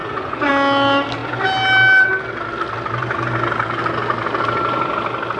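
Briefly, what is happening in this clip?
Diesel locomotive sound from a model train's DCC sound decoder, played through an EM2 speaker.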